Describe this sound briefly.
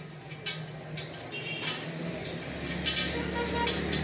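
Steel spokes of a chrome 72-spoke motorcycle wheel clicking and clinking, with short metallic rings, as they are adjusted by hand on a truing stand. Street traffic hums underneath.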